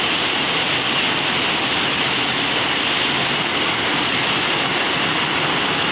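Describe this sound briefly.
Heavy rain pouring down onto a concrete rooftop and nearby roofs: a loud, steady hiss of rain.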